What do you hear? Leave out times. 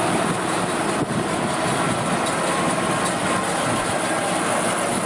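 Steady engine running with a constant hiss over it, unbroken throughout.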